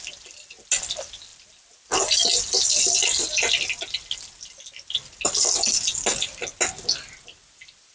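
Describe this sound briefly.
Hot oil sizzling and crackling faintly in an aluminium kadai in two stretches as fried paneer cubes are lifted out with a steel spoon. Sharp clinks and scrapes of the spoon against the pan come between.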